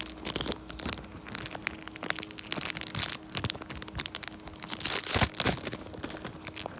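Foil Pokémon booster pack wrapper crinkling and tearing as it is ripped open by hand, a dense run of crackles that is loudest about five seconds in and stops just before the end.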